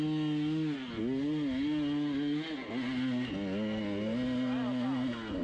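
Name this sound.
dirt bike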